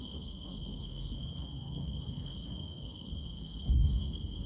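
A distant firework shell bursting: one short, low boom about four seconds in. Under it, the steady chirring of night insects.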